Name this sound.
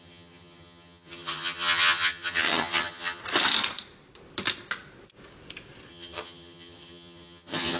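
ice cubes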